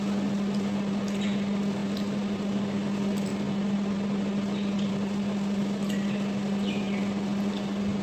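Someone eating with her fingers: faint chewing and small scattered mouth and dish clicks over a steady low hum.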